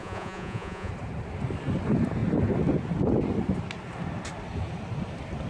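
Wind rumbling on the microphone, with some rustling in the middle and two faint ticks near the end.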